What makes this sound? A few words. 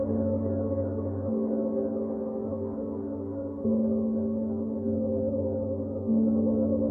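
gong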